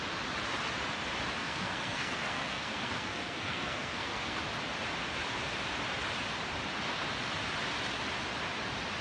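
Kegon Falls, a tall waterfall, rushing in a steady, unbroken hiss heard from the clifftop viewpoint above it.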